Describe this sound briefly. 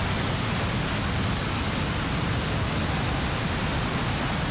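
Heavy rain falling in a steady, even downpour.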